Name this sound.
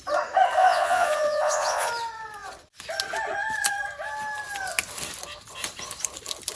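rooster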